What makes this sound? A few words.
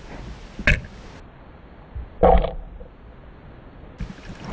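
underwater knocks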